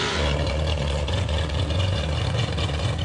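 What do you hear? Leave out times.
A pulling truck's engine at high revs further down the track.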